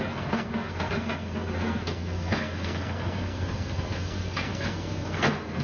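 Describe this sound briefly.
Sumitomo SH200 hydraulic excavator's diesel engine running steadily while its bucket scrapes and breaks up worn asphalt, with repeated knocks and scraping of broken pavement and a few short squeals.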